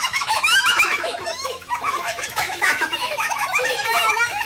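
A group of people laughing loudly together, many voices overlapping in a continuous burst of laughter and exclamations.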